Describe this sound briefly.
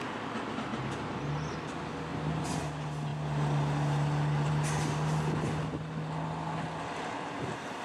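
Fire engine responding through traffic.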